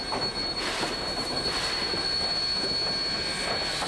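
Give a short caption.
Steam locomotives 2705 and 3642 working a train past: exhaust beats over train noise.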